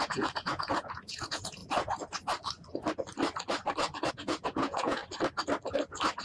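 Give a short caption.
Close-miked ASMR chewing of boneless chicken feet: continuous wet, sticky mouth sounds, a fast run of clicks and crackles broken by a few short pauses between bites.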